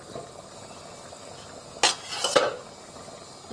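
Curry boiling in an iron karahi, with metal clattering twice a little over one and a half seconds in as the steel lid and pan knock together and stirring begins.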